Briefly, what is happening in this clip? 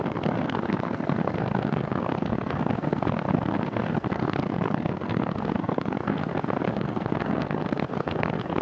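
Steady rushing of wind on the microphone mixed with the tyre noise of a bicycle rolling along a paved trail.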